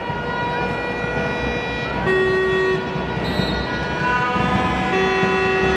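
Several horns blown in a handball crowd: long held notes overlapping in a chord, switching to new notes about two seconds in and again about five seconds in, over general crowd noise.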